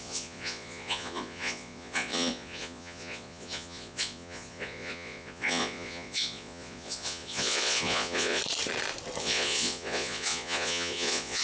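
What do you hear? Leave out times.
Chopsticks and cutlery clicking and scraping on plates at a meal, in scattered knocks, with bouts of chewing on crisp food now and then.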